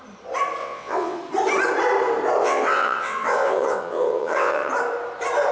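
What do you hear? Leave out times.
Dogs barking in a shelter kennel: a near-continuous run of overlapping barks at different pitches.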